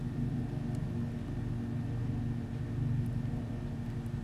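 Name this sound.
machine hum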